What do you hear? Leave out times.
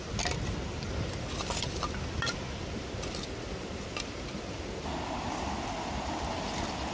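Freshly lit twig fire crackling, with irregular sharp snaps and pops as the dry kindling catches.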